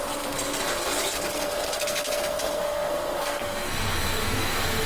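Level-crossing barrier drive whining steadily with a fine rhythmic buzz and a few clicks while the booms move. About four seconds in it gives way to a louder low hum and rush: an electric locomotive approaching with a freight train.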